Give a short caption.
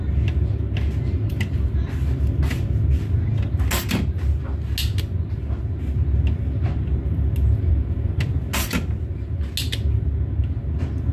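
Scattered clicks and taps of hand tools worked on a circuit board during desoldering.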